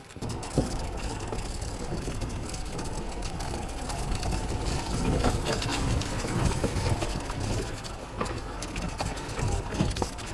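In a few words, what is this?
electric UTV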